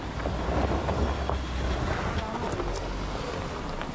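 Mahindra Thar's engine running at low speed as the 4x4 crawls over a rutted dirt trail, with a steady low rumble.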